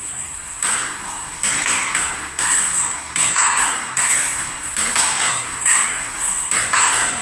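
Table tennis forehand rally: the ball clicking off the paddles and bouncing on the table, about two or three sharp clicks a second, starting about half a second in.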